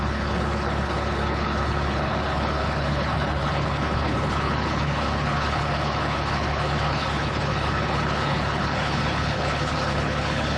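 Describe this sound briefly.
Liebherr LTM 1500 mobile crane's six-cylinder superstructure diesel running under load.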